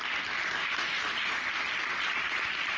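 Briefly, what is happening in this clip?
Audience applauding.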